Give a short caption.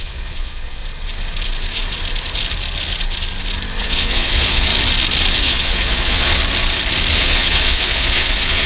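Suzuki V-Strom 650 XT's V-twin engine running on the move, with wind rushing over the helmet-mounted microphone.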